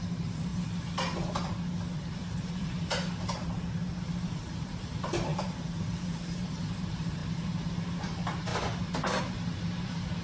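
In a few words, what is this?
cookware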